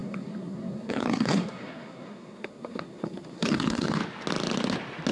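Fireworks crackling: a short burst of rapid crackle about a second in, then three longer bursts of dense crackling pops in the second half, from crackling star effects bursting overhead.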